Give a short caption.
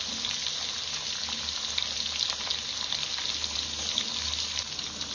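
Spice-coated python skin pieces deep-frying in a wok of hot oil.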